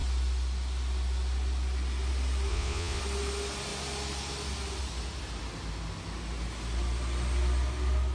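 Class 172 Turbostar diesel multiple unit pulling away from the platform, its underfloor diesel engines under power giving a steady deep rumble as the carriages pass.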